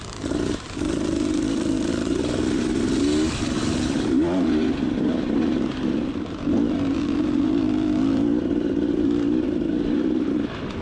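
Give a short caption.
Dirt bike engine running hard, its pitch rising and falling as the throttle is worked.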